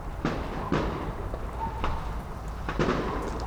Soundscapes > Urban
Bonfire Night United Kingdom 2025
Ten minutes of fireworks during Bonfire Night on an urban street in the United Kingdom.
bonfire, firecrackers, fawkes, explosion, bang, bangs, field-recording, united, kingdom, boom, huge, night, rockets, fire-works